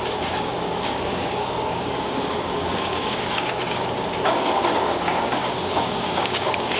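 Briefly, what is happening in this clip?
Commercial kitchen ambience.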